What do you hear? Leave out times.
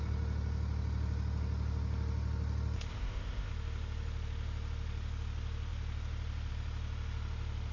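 Lamborghini tractor's diesel engine running steadily at low revs.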